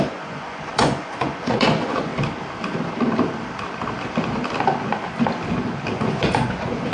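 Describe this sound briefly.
Stiff copper house wires being handled at an electrical box, rustling with irregular small clicks and ticks as they are pushed into push-in wire connectors. A few sharper clicks stand out.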